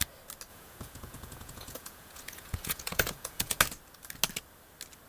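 Scattered keystrokes on a computer keyboard: short sharp clicks in small irregular clusters with pauses between, the busiest about two and a half to three and a half seconds in.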